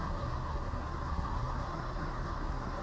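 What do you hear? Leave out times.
Light single-engine propeller aircraft's engine and propeller droning steadily in cruise, heard from inside the cockpit.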